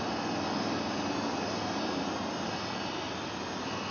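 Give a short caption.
Oster A-5 electric animal clippers running with a steady motor hum while being worked through a Brittany spaniel's coat.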